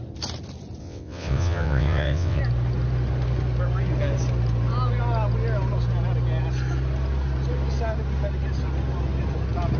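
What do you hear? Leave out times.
Side-by-side utility vehicle's engine running at a steady speed, heard from inside the cab.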